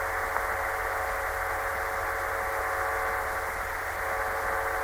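Steady radio static from a 2 m amateur repeater rebroadcast with the channel open and nobody transmitting: an even, thin, telephone-like hiss with a few faint steady tones underneath.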